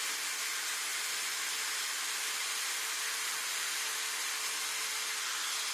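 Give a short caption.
Electric drill running steadily as a makeshift lathe, with a small file held against the metal part spinning in its chuck, scraping it to shape: the rounded end of a gunsmith-made plunger being finished.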